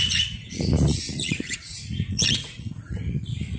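Budgerigars chirping and chattering over a low, uneven rumble, with one short, loud burst about two and a half seconds in.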